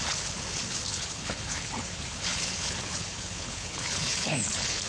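Outdoor ambience: a steady hiss with scattered light clicks and rustles, then a short gliding call and a brief high, falling squeak near the end.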